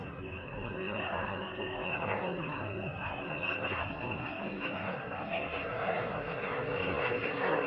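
Jet airliner engines running: a steady roar with a high, sustained whine that sinks slightly in pitch.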